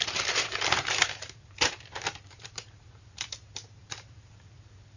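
Plastic shopping bag being rummaged through: a dense crinkling for about the first second, then a handful of separate sharp crackles, and quiet near the end.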